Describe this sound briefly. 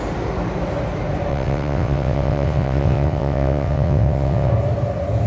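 MTR M-Train metro car running through a tunnel, heard from inside the passenger car.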